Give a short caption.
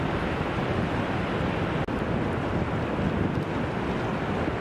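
Ocean surf washing in over a flat sandy beach, a steady rush of noise without breaks, with wind buffeting the microphone.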